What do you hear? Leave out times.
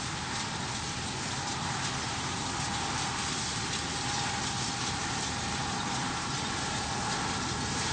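Old combine harvester running in the field while cutting soybeans, a steady engine and machinery drone that grows gradually louder as the combine comes closer.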